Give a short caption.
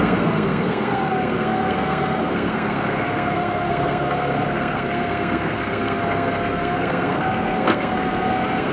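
Kubota L3940 tractor's three-cylinder diesel engine running.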